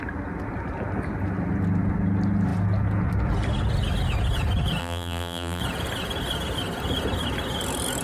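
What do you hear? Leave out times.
Fishing reel being cranked as a hooked fish is reeled in.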